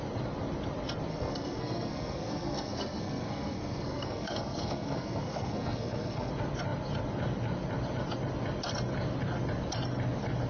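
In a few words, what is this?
hand tools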